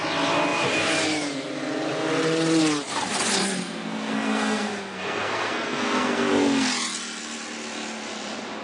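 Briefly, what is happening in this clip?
Historic race cars passing one after another, accelerating hard. Each engine note climbs with the revs and drops at gear changes and as the car goes by.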